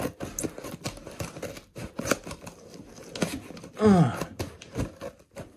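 Blade cutting through packing tape and cardboard along a shipping box's seam, with irregular scraping, tearing and crinkling of the tape. A short falling hum from the person about three and a half seconds in.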